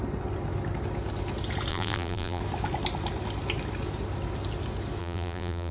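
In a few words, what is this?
beer pouring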